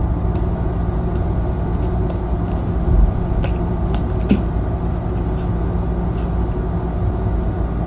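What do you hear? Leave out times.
Steady low room hum.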